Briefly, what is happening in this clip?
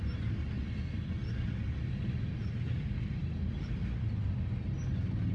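Freight train of tank cars rolling past with a steady low rumble and wheel clatter.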